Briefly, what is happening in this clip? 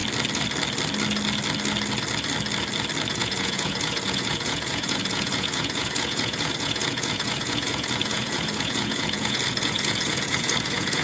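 Model Stirling engine running fast after a repair, its flywheel and linkages making a steady, rapid mechanical clatter.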